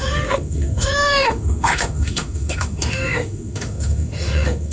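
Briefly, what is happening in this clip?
A kitten trapped down a sewer drain meows over and over in short, high arched calls, about a dozen of them.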